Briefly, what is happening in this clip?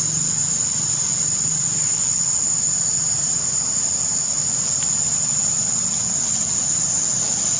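Steady high-pitched drone of insects, over a low background rumble.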